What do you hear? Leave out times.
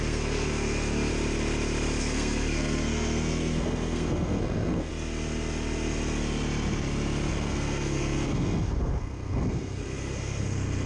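CFMoto ATV engine running steadily under throttle at trail speed.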